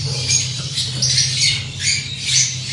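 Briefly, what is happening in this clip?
Caged lovebirds chattering: a busy stream of rapid, high-pitched chirps with brief pauses.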